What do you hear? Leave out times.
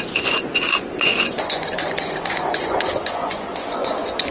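A homemade hoe, its blade cut from an old frying pan, scraping and chopping through dry, crumbly soil in repeated strokes.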